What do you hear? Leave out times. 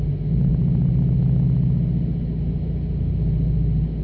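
2011 Subaru WRX's turbocharged flat-four engine droning steadily, heard from inside its cabin while driving.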